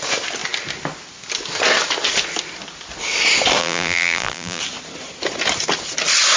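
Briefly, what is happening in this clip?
VHS tapes and their cases being handled: irregular clicks, light knocks and rustling as they are picked up and turned over.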